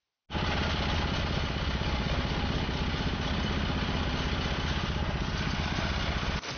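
An engine running steadily with a fast, even pulse. It starts abruptly about half a second in and drops away just before the end.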